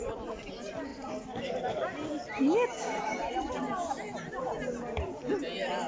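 Background chatter of several people talking at once, with no single voice clear, and one voice briefly louder about halfway through.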